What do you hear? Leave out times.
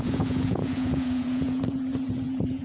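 Singing bowl holding a steady low tone.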